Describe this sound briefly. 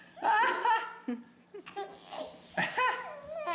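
Baby laughing in several high-pitched bursts in response to a game of peek-a-boo.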